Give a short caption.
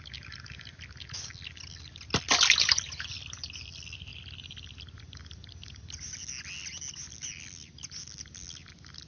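Birds chirping in the background over a faint outdoor hush, broken by short rustles and knocks of handling.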